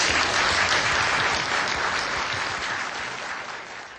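Audience applauding, a dense patter of many hands clapping that slowly dies away toward the end.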